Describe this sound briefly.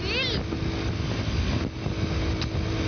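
Vehicle engine running steadily under wind and road noise while driving fast.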